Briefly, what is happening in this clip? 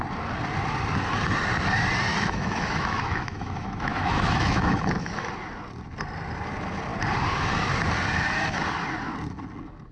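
Electric motor and gears of a 1/16-scale Traxxas RC car whining and buzzing, heard from a camera riding on the car, with tyre noise from the pavement.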